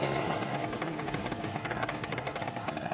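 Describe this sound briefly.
Drag-race motorcycle engines running loudly and steadily.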